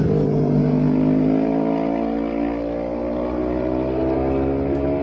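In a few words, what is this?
motorcycle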